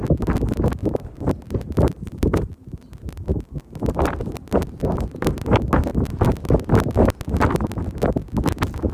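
Wind rumbling on a phone's microphone at ground level, with irregular soft scratchy strokes of a grooming brush on a Belgian draft horse's coat.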